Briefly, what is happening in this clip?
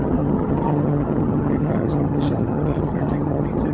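Loud, steady engine, tyre and wind noise inside a patrol car driving at well over 100 mph.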